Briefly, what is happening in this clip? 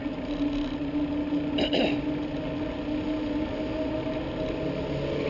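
Traffic noise heard from a bicycle riding along a city road.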